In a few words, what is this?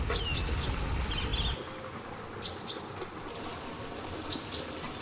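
bird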